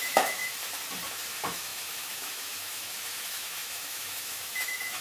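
Shrimp and broccoli stir-fry sizzling in a frying pan on a gas burner, a steady frying hiss. A few sharp knocks cut in, the loudest about half a second in.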